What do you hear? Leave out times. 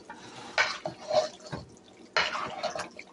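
Wooden spoon stirring shell pasta and vegetables in a thick, creamy sauce in a pot. Soft wet sounds of the sauce.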